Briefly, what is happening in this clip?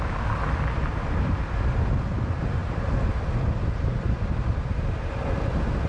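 Steady road noise of a car driving through city traffic: a low rumble of tyres and engine with some wind noise.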